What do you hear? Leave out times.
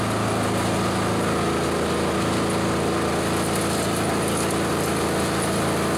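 Multi-purpose chopper-shredder machine running steadily, with an even engine-like drone that holds level throughout.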